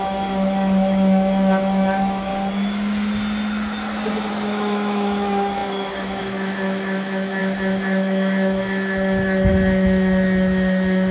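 Electric random orbital sander running steadily as it sands a red oak panel, a continuous motor hum.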